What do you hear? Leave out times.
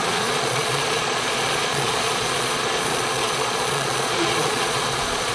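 Hot-air rework station blowing steadily, a constant rush of air with a fan hum, heating the U2 charging chip on an iPhone 5s logic board to loosen its solder for removal.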